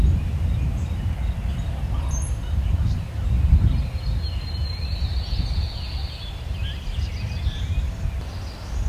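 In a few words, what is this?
wind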